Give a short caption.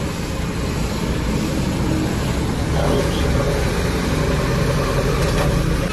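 A steady low motor rumble.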